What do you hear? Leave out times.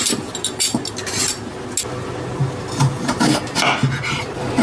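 Raw potatoes being peeled with a metal swivel peeler and cut into chunks with a kitchen knife on a wooden cutting board.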